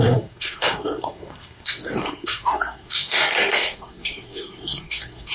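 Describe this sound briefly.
Close-miked slurping and wet chewing of spicy Maggi instant noodles, in irregular bursts with short pauses between mouthfuls.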